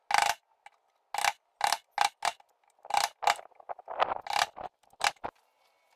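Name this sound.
wood chisel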